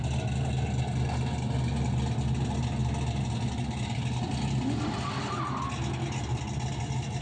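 Car engines running with a loud, steady low rumble.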